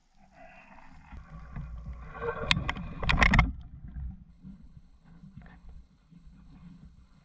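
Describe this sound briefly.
Rustling, bumping and handling noise from a body-worn camera held against tall marsh grass. It is uneven.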